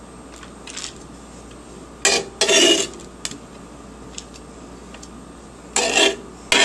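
Kitchen dishes and utensils being handled: a few short clatters and clinks about one and a half seconds in, then more near the end, the loudest a sharp knock.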